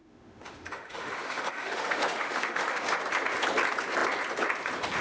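Audience applauding, fading in over the first second.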